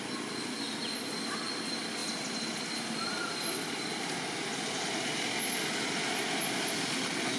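Steady outdoor background noise: an even hiss and rumble with no clear single source, and a faint thin high tone in the first half.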